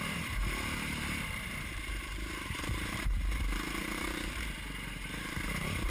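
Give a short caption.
Dirt bike engine running as the bike is ridden along a rough trail, rising and falling with the throttle, with chassis clatter and a few sharp knocks from bumps.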